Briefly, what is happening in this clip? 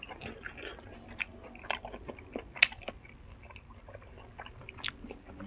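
A man chewing food with his mouth close to the microphone.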